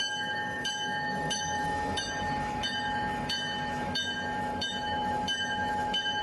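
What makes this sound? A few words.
train bell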